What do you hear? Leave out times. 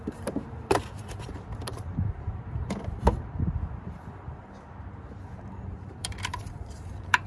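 Ratchet and 17 mm socket clicking and clinking on metal as the nuts of the stock engine motor mount are undone, in irregular sharp clicks.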